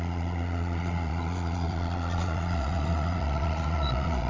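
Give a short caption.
Tractor's diesel engine running steadily under load at about 1500 rpm, driving a Landforce super seeder whose rotor churns the soil as it sows wheat; the sound grows slightly louder as it gets closer.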